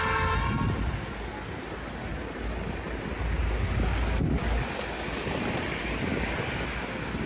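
A car horn sounds once, a short beep about half a second long, near the start. A low steady street-traffic rumble runs underneath, with one dull thump near the middle.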